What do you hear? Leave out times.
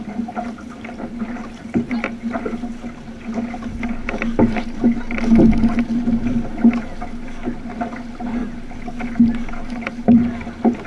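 Water rushing and splashing along the hull of a moving outrigger canoe, with a steady low hum throughout.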